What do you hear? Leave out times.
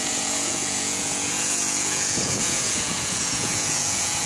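Small pocket bike engine running steadily as the mini motorcycle rides away down the street.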